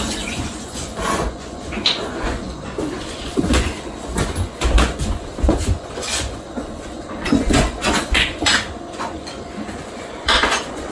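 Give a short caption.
Glass jars and dishes clinking and knocking at a kitchen sink in irregular, sharp knocks, with water from the tap running at times.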